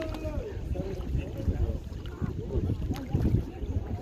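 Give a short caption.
Wind rumbling on the microphone.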